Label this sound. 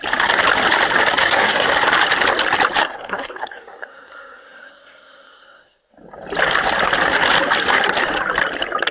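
scuba regulator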